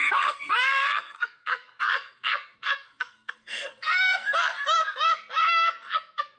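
A woman laughing hard: a long, loud, high-pitched burst, then a run of quick short 'ha' pulses that eases off near the middle before swelling into a second loud run.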